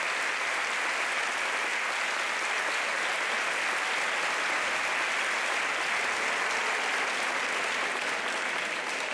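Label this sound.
audience applause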